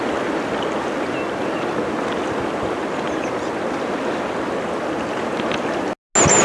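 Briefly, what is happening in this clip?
A fast-flowing river rushing steadily, its current strong.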